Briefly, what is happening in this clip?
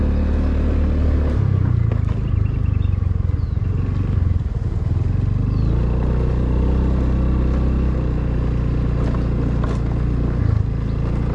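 A vehicle engine running on the move, its low note stepping up and down several times as the throttle changes, with wind noise and a few short knocks from the ride.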